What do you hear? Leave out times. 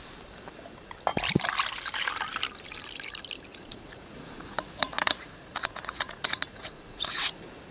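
Small metal clicks and knocks as a camping gas stove is screwed onto a propane canister and its pot supports are unfolded.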